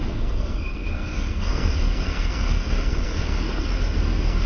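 Bus diesel engine and road noise heard inside the driver's cab while driving, a loud, steady deep rumble. A brief thin high tone sounds about a second in.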